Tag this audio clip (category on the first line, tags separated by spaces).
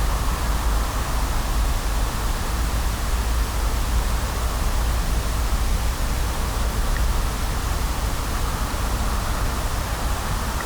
Soundscapes > Nature
phenological-recording meadow natural-soundscape raspberry-pi nature soundscape alice-holt-forest